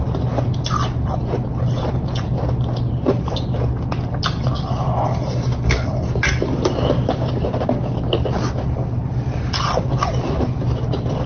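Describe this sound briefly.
Close-miked biting and chewing of refrozen powdery snow ice: irregular sharp crunches and softer chewing.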